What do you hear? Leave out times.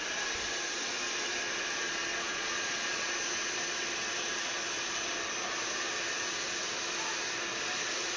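Handheld hair dryer blowing hair dry.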